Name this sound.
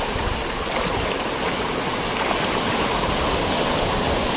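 surf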